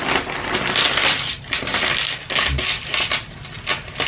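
Metal necklace chains clinking and rattling against each other as they are handled, a run of quick light clinks.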